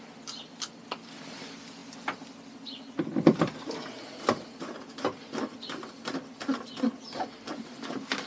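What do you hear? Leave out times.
Irregular clicks, taps and scrapes of hands fitting a plastic pressure-washer nozzle holder onto a wooden wall.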